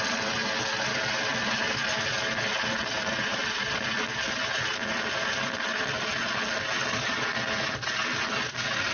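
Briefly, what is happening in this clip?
MIG welder arc running steadily as a bead is laid on steel pipe.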